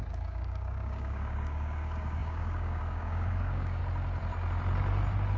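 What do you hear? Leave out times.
Zetor 6211 tractor's diesel engine running steadily under load while pulling a plough.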